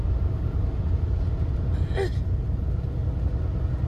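Steady low rumble of a semi-truck's engine and road noise inside the cab while driving at highway speed. About halfway through, a brief sound slides down in pitch.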